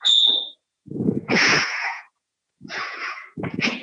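Squash shoes squeaking on a hardwood court floor, with footsteps and hard breathing from a player moving through a shadow-swing drill. The sounds come in short separate bursts, with a brief high squeak near the start.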